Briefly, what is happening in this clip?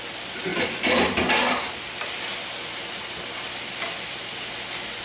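Ground beef and vegetables sizzling steadily in a hot skillet as blanched string beans are stirred in with a wooden spoon.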